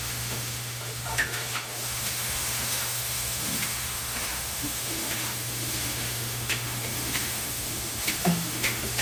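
Chow mein noodles and cabbage sizzling in a large wok, with a steady hiss of frying. Several sharp scrapes and knocks come from a metal ladle on the wok as the noodles are tossed, the loudest near the end.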